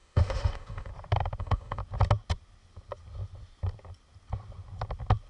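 An abseil harness and its gear being handled right against a chest-worn camera: rubbing and a low rumble on the microphone, broken by sharp knocks and clicks, the strongest about half a second in, around two seconds in, and near the end.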